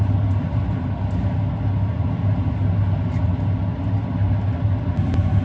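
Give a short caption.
A steady low rumble throughout, with a scatter of light clicks and taps of kitchen utensils.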